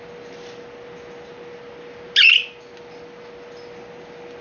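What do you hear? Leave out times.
Pet budgerigars calling.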